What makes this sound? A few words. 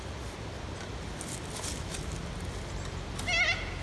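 animal call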